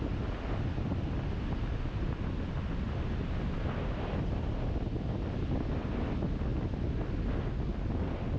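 Wind buffeting the microphone of a camera on a 4x4 driving slowly along the beach, a steady low rumble, with surf washing in alongside.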